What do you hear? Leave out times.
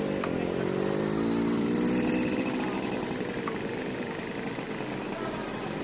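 Motorcycle engine running on a street.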